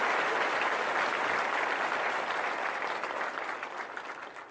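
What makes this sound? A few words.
applause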